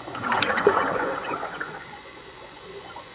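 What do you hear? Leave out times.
Scuba diver's exhaled bubbles gurgling out of the regulator, heard underwater.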